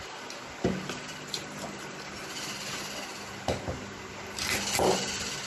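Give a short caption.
A cleaver chopping bok choy stems on a wooden chopping block.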